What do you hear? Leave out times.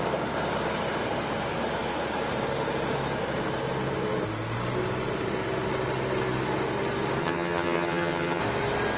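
Kubota M6040SU tractor's diesel engine running steadily as its front blade pushes mud and water through a flooded field.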